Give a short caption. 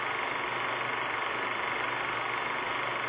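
Film projector running.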